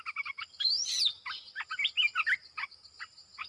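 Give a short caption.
Bulbuls singing in repeated bursts of quick, bubbly chattering phrases, with a few short rising whistles: a caged decoy bulbul and a wild bird drawn in to it. A steady high insect drone runs underneath.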